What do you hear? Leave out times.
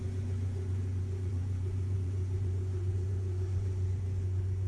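Sand rail dune buggy engine idling steadily, with no change in speed.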